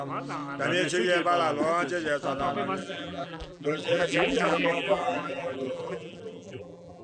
4GGG+6G Leh - Leh - Ladak - Inde
Leh - Ladak - Inde
Monastère Spitukh Gonpah - avec une vue imprenable sur l'aéroport de Leh.
Ambiance et cérémonie
Fostex FR2 + AudioTechnica AT825
Ladakh, India, 18 May 2008